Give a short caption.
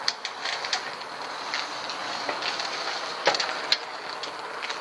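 Fat bike ridden across concrete: a steady rolling noise from its wide knobby tyres with scattered clicks and rattles.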